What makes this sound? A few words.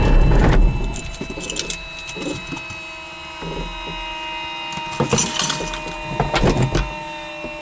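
aircraft engine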